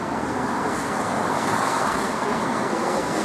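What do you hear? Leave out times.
Street traffic on a wet road.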